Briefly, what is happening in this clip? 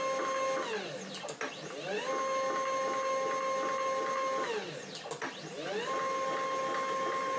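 Stepper motors driving the leadscrews of a CNC-converted Proxxon KT150 cross table through repeated axis moves.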